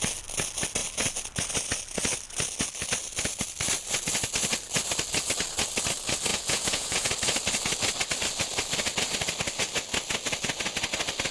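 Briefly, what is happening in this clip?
Leslie Wonder Cones, small ground fountains with a red strobe effect, burning.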